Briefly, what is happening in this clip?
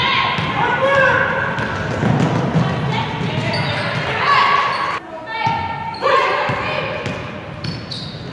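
Live game sound of a basketball game in a gymnasium: players, coaches and spectators shouting and calling out almost without pause, with the basketball bouncing on the hardwood court as it is dribbled.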